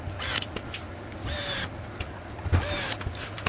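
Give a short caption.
Irregular clicks, clacks and scrapes of a Makita DTW281 cordless impact wrench's housing and small parts being handled and fitted together on a steel workbench, a few sharper knocks among them, over a low steady hum.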